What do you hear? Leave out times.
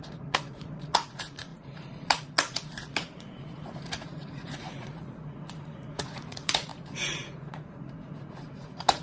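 Metal snap buttons on a stiff plastic Elizabethan collar clicking as the collar is fastened around a kitten's neck: a dozen or so sharp, irregular clicks with some plastic rustling, over a steady low hum.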